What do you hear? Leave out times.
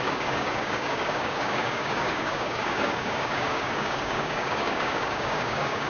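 Steady rain, falling without a break or any single loud drop.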